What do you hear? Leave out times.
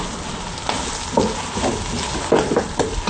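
Wooden spatula stirring and scraping sautéing meat, seafood and onion in a stainless-steel pot, over a light sizzle of frying. Irregular knocks of the spatula against the pot.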